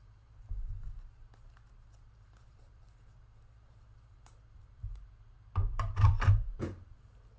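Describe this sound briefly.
Trading cards and plastic pack wrapping being handled on a table.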